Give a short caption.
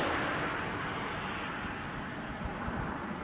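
A motor vehicle passing.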